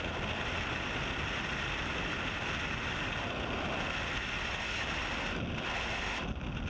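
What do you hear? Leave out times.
Freefall wind rushing over a skydiver's head-mounted camera microphone, loud and continuous, with the hiss thinning and returning several times.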